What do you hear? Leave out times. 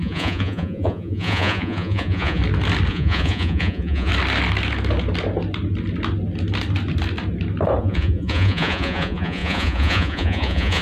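A plastic snack packet being handled and opened.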